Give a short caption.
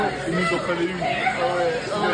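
Overlapping, indistinct voices of several people talking in a large hall, over a steady low hum.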